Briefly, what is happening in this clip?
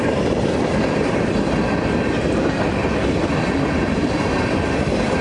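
Freight cars of a fast-moving freight train rolling past a grade crossing: a loud, steady rumble of steel wheels on the rails, with faint high squealing tones over it.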